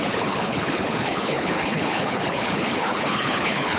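Shallow rocky mountain stream rushing over boulders in small rapids: a steady, even rush of water.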